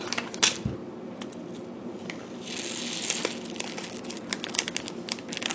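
Small plastic packet of dry water beads crinkling as it is pinched open and shaken out over a plastic tub of water: a string of small clicks and rustles, with a longer, denser rustle about two and a half seconds in.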